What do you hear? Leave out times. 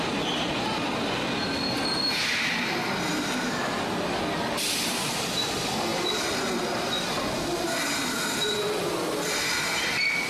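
Subway train in an underground station, a steady rumble with several short high wheel squeals.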